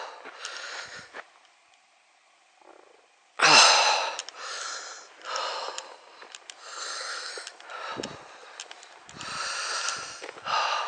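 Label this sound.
breathing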